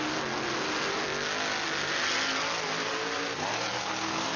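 Two monster truck engines revving hard as the trucks race side by side and jump a row of crushed cars, their pitch rising and falling with the throttle.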